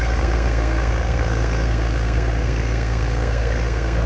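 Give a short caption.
TG 75 crawler bulldozer's diesel engine running steadily while it works earth with its blade.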